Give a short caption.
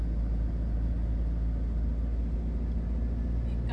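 Motorhome driving on the road, heard from inside the cab: a steady low engine drone and road rumble.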